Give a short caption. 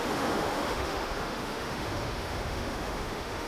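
Sea waves.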